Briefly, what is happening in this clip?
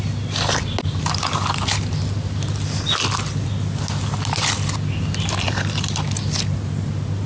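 A hand kneading a big batch of slime coated in gold pigment powder, giving faint, irregular crackles and pops.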